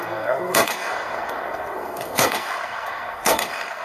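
Three single gunshots at a slow, uneven pace, one to two seconds apart.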